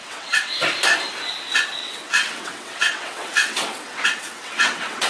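Mechanical clock ticking steadily, a little under two ticks a second.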